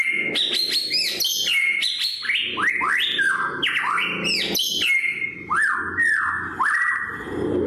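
Pied ('blorok') white-rumped shama singing loudly: a fast, unbroken string of short whistled notes that arch up and down, several a second, mixed with sharp clicks.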